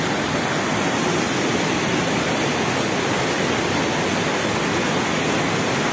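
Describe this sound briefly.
Floodwater in a rain-swollen creek rushing and churning over rocks as white water: a steady, unbroken noise of fast-flowing water.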